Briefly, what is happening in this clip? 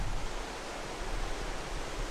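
Footsteps of a hiker walking along a rough mountain trail, the loudness swelling with each step, over a steady rushing noise.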